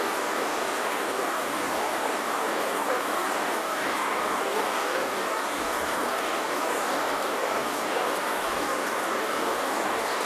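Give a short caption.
Steady rushing water ambience, an even unbroken hiss with no deep rumble, that holds unchanged throughout.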